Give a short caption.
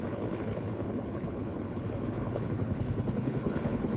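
Firefighting helicopter flying low overhead with a water bucket on a long line, its rotor beating steadily and loudly.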